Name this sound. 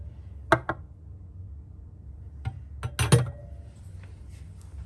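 test tube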